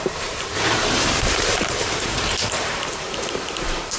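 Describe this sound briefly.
Rustling and soft footsteps with scattered small clicks and knocks, from someone moving about with a handheld camera.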